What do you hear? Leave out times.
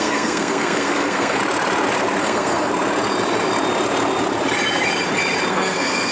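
Coaches of a slow-moving passenger train rolling round a tight curve, the wheels squealing in thin, high, steady tones that drift slowly lower, over a continuous rumble and clicking of wheels on rail. A Class 37 diesel locomotive at the rear runs past with the coaches.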